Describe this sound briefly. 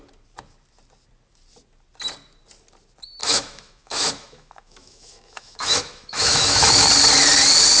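Power drill with a larger twist bit boring into the wood of a chair seat, enlarging a pilot hole to take a new dowel.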